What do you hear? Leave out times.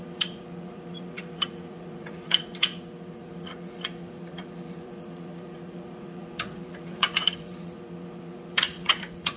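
Ratchet wrench clicking in runs of quick clicks as a 10 mm sway bar end link nut is worked loose, with a cheater pipe on the ratchet handle.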